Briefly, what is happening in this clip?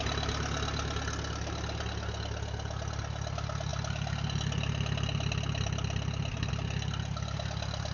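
IH 350 Utility tractor's four-cylinder gasoline engine idling steadily just after starting.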